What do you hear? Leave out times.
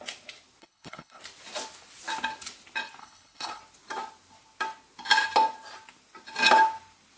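A black slotted spatula scraping and knocking fried potatoes out of a tilted frying pan into a bowl with a wire sieve, to drain them of oil. It makes a quick, uneven run of clicks and scrapes, some with a faint ring.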